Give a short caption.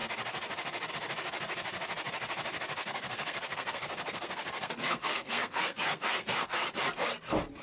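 Hand saw cutting through a wooden board, the blade running in a miter guide.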